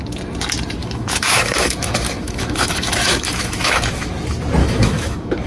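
Foil wrapper of a brick of Philadelphia cream cheese crinkling and tearing as it is opened, in irregular bursts, loudest about a second in.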